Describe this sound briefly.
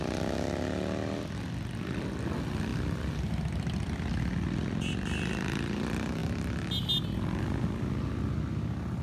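A line of heavy touring motorcycles riding past one after another at low speed, their engines running steadily.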